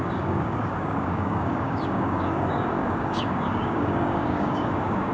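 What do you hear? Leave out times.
A flock of sparrows chirping busily over steady road noise.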